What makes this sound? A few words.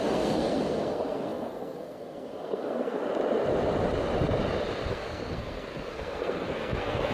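ocean waves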